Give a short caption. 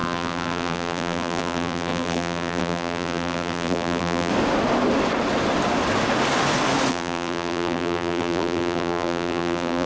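Outboard engines running a center-console boat at speed through choppy inlet water, under the steady rush of waves and spray with wind on the microphone.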